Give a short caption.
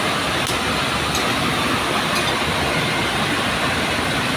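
Steady rush of river water spilling over a low concrete weir.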